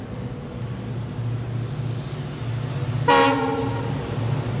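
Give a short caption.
WDP4D diesel-electric locomotive approaching under power, its 16-cylinder two-stroke engine drone growing louder, sounding its horn in long blasts.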